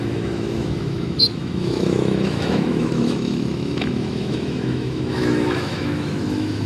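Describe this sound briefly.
An engine running steadily, its pitch drifting up and down a little.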